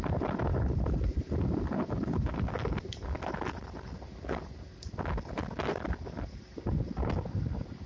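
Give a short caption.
Wind buffeting the microphone of a camera riding on a moving bicycle's handlebars, a heavy uneven rumble with scattered clicks and rattles as it rolls along the road.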